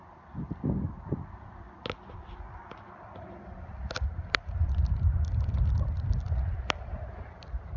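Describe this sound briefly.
Wind buffeting the microphone, a rumble that comes and goes in gusts, with scattered clicks and knocks.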